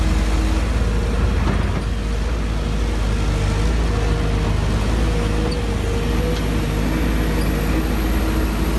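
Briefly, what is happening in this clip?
Sumitomo SH210 hydraulic excavator's diesel engine running steadily while the machine works, a deep hum with a faint high whine above it for part of the time.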